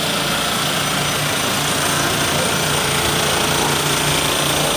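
Steady machinery hum from a tractor engine and a Pellenc destemmer-sorter running while grapes are tipped into the sorter's hopper, growing slightly louder.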